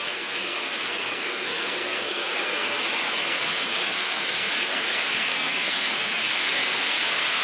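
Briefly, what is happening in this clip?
HO scale model trains, Rivarossi U-boat diesels hauling ore cars and freight cars, running on sectional track close by: a steady hiss of rolling wheels and motors.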